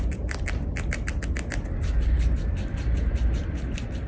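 A flying squirrel gnawing a sweet potato leaf stalk: a quick run of small crisp bites, about six a second, thinning out after the first couple of seconds.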